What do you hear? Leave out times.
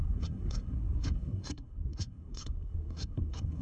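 Wind rumbling on the microphone on an open boat.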